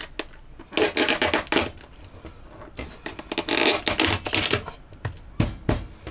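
Kitchen knife cracking and crunching through the shell of a boiled lobster on a plastic cutting board. It comes in two bursts of rapid crackling, with a couple of sharper knocks near the end.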